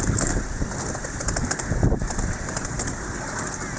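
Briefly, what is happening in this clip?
Miniature steam train running along its track, heard from on board: a steady rolling rumble and clatter of the wheels on the rails.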